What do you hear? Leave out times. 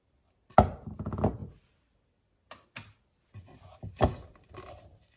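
Spatula stirring and scraping a crumbly nut-flour dough in a ceramic bowl: a string of soft scrapes and ticks, with a few louder knocks and clatters.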